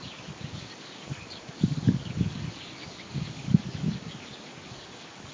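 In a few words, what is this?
wind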